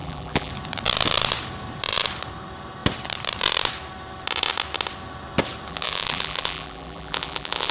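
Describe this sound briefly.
Consumer fireworks firing a long run of shots.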